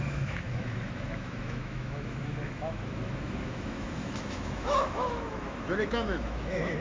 Tours, France - Bowling in a park
On a small park, a very noisy group plays bowling. To say the least, they are very happy, it's a communicative way of life ! It looks like this group of friends play every sunday like that.